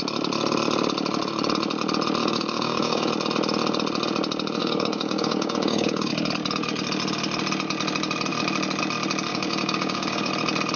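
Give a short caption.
Redmax 8500 backpack leaf blower's two-stroke engine starting up and running at idle with a steady rush of fan noise.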